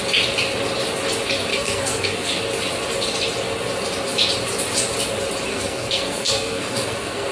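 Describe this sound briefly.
Water running steadily from a bathtub tap, with short wet squelches and splashes as hands scrub a lathered head of hair.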